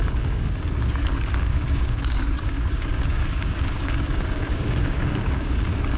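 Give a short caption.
Wind buffeting the camera microphone and the rumble of a Scott Spark Comp mountain bike's tyres rolling fast over loose gravel on a descent, with a few sharp small ticks and clicks from stones and the bike.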